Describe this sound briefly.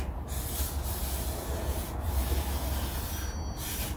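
Handheld stud finder sliding and rubbing over the painted soffit and wall, with a few faint short high beeps now and then, over a steady low hum.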